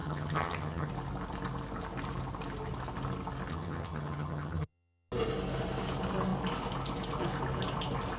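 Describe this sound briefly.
Pork curry boiling in a large metal pot, a steady bubbling and hissing as the meat cooks in its masala and water.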